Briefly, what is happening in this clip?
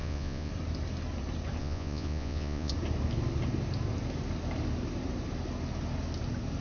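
A small wooden boat's engine running at a steady drone, with water sounds beneath it.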